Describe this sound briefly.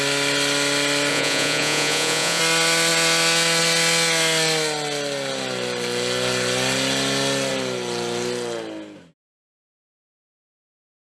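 Portable fire pump engine running flat out at high revs, a loud steady note, while pumping water to the nozzles.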